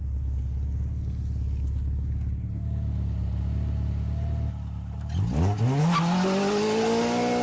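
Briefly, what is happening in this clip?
Honda H23A inline-four engine, heard from inside the car's cabin. It runs at low revs.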